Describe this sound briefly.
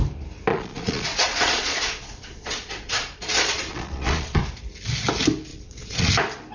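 Chef's knife cutting through white cabbage and knocking on a wooden cutting board in irregular strokes, with some clatter from the pot as the cut cabbage is dropped in.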